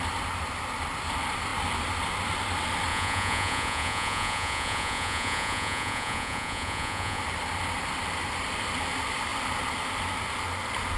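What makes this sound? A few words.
surf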